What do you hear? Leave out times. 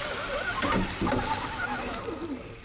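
Radio-controlled Axial crawler trucks driving over dry leaves and dirt: motor whine rising and falling with the throttle over the crunch of tyres through leaves.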